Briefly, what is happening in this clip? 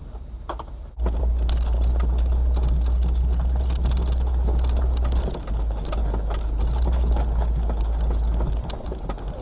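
Land Rover engine running.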